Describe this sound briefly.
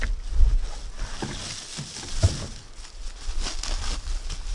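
Rustling and crinkling as a sack and gear are handled in a wooden sled box.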